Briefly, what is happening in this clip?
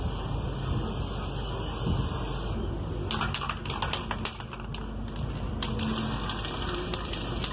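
Aerosol can of metallic copper spray paint hissing steadily as it sprays.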